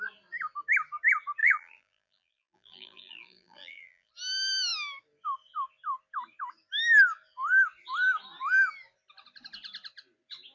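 Caged black-throated laughingthrush singing. A run of quick rising whistled notes comes first, then a long falling whistle about four and a half seconds in. Louder slurred whistles follow, and a fast rattling trill comes near the end.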